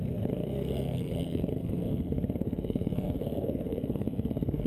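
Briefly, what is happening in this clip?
Dirt bike engine running under load as it is ridden.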